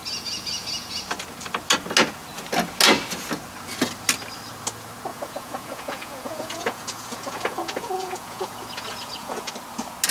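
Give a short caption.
Metal knocks, clicks and scrapes as a power window regulator is wiggled into the sheet-metal door shell of a 1991 Ford F-150.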